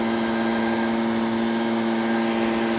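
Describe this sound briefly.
Gas leaf blower running at high throttle, blowing snow off railroad switch rails and plates with a loud, steady engine note and a rush of air.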